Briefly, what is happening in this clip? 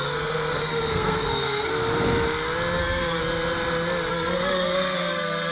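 Brushless motors and propellers of a 250-size FPV quadcopter, heard from a camera mounted on its frame.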